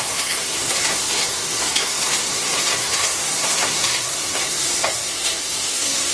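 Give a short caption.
A cellophane overwrapping machine running at production speed: rapid, continuous clicking and clacking from its wrapping mechanism over a steady hiss, with a thin steady whine in long stretches.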